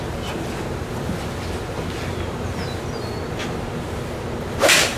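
A single iron shot struck off a hitting mat: one sharp, loud crack of clubface on ball about four and a half seconds in. The golfer says he could hear that the strike came in too steeply down, with the launch monitor reading five degrees down.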